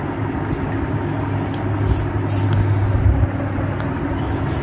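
A steady low hum with faint, soft rustles here and there as the fabric is handled.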